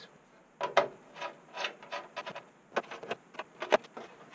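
Hands working inside the sheet-steel chassis of an HP Vectra VL400 desktop PC, taking out screws and parts: a quick, uneven run of about a dozen sharp metallic clicks and clunks.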